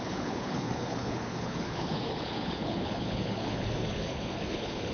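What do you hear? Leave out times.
Steady rush of river water pouring through a low dam's spillway gates and churning below them.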